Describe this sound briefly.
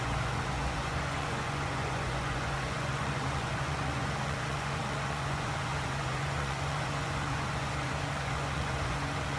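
Steady, even hum of a running machine with a constant low tone, unchanging throughout.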